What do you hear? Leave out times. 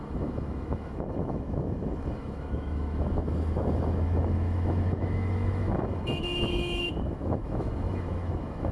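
Hero Hunk's single-cylinder engine running while riding in traffic, with wind rush on the microphone.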